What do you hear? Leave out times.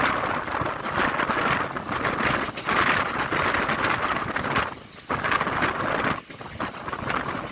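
Moving Indian Railways passenger train heard from its open door: steady wheel-and-rail rumble with scattered clatter and wind buffeting the microphone.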